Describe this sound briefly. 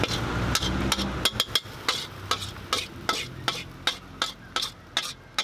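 Stir-frying at a street-food stall: a spatula scrapes and clatters against the pan over a steady sizzle.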